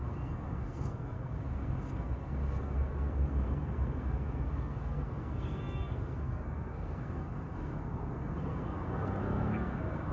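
Steady rumble of city street traffic, with a brief high-pitched chirp about five and a half seconds in.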